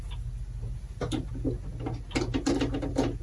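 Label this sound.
clock motor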